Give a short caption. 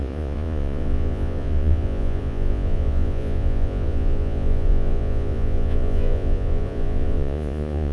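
Interior sound of a CNG-powered New Flyer C40LFR transit bus: a steady engine and drivetrain rumble.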